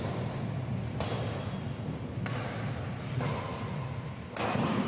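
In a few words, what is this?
badminton racket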